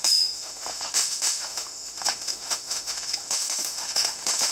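Airsoft pistol shots: a string of sharp cracks, some in quick pairs, coming faster in a close cluster near the end.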